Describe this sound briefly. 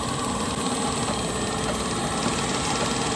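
Belt-driven centrifugal irrigation pump set running steadily, a constant machine hum with no changes in speed.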